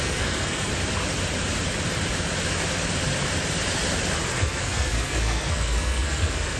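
Steady rushing noise of rain and floodwater running over a street, with an uneven low rumble of wind on the microphone.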